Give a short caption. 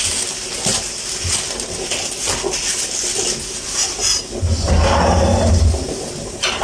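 Ceramic plates and a metal spoon clinking and knocking on a stone kitchen counter as they are handled and set down. There is a scattering of sharp clinks and a few dull thuds.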